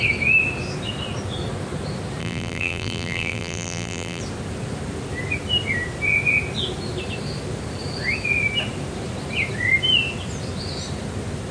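Small birds chirping and singing: short, quick chirps and brief gliding whistles come and go throughout, over a faint steady hiss.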